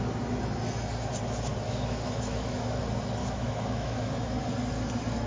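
Steady low hum with a few faint clicks of small faucet parts being handled and seated.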